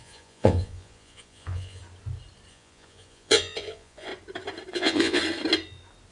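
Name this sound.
pot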